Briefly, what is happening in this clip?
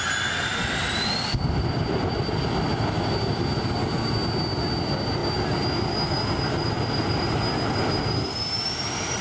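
Jet dragster turbine engines running loud at the starting line: a high whine over a heavy rush. The whine slides in pitch.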